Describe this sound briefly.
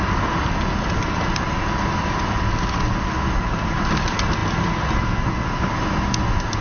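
Steady rumble of road traffic, with a thin, steady high whine running under it.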